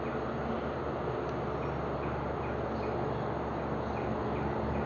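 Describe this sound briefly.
Outdoor ambience: a steady low rumble of distant vehicles that swells and eases, with a faint, quick, regular high chirping running over it.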